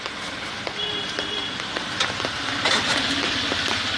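A thin jet of water from a hose spraying into the open front panel of a scooter, a steady hiss with splashing that grows louder about a second in, with scattered sharp taps.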